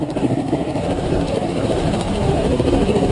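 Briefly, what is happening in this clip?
Helicopter running at lift-off, its engine and rotor noise growing steadily louder as power comes up, heard from a camera mounted on the outside of the cabin.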